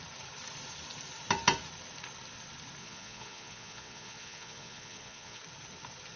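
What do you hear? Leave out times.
Sliced onion, garlic and ginger paste sizzling steadily as they fry in oil in a large nonstick pot.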